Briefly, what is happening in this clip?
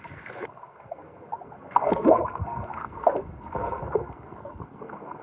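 Shallow river water splashing and trickling in several short spells.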